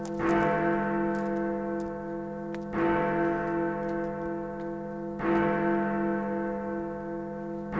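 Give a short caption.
A clock bell tolling midnight.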